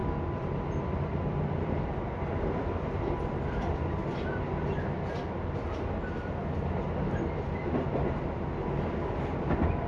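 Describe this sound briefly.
Running sound inside a Tobu 10030 series electric train car moving along the line: a steady rumble of wheels on rail with a constant whine from the motors and gears, and light clicks over the rail joints.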